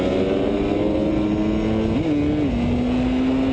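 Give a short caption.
Husqvarna WR300 two-stroke dirt bike engine at full race pace, recorded onboard. It revs up through the gears with sharp drops in pitch at each upshift, and falls away several times as the rider rolls off for corners before climbing again.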